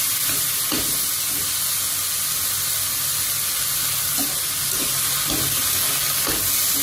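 Green beans and coral mushrooms sizzling in oil in a wok as they are stir-fried dry, with no water added. A few sharp clicks come from wooden chopsticks striking the pan while tossing.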